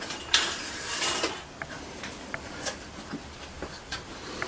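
Handling noise from rummaging for a ruler: a brief rustling scrape about half a second in, then scattered small clicks and taps.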